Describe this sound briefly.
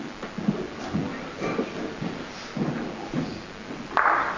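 Lawn bowls on an indoor carpet mat: an attacking delivery rolls up the mat and knocks into the bowls of the head.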